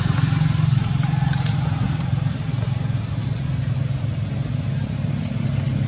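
A steady low engine hum, like a motor vehicle running, with a few faint clicks over it.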